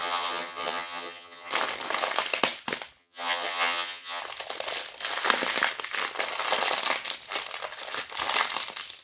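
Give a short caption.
Plastic Bon Pari candy bag crinkling as hands squeeze and pull it open.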